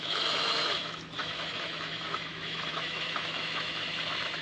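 Cordless drill spinning the screw of a Libra 9,000 lb scissor stabilizer jack, raising the jack. A louder spurt in the first second, then a steady run that stops near the end.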